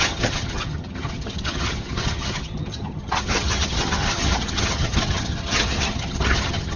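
Plastic packaging bags crinkling and rustling on and off as clothing and sandals are handled and rummaged through.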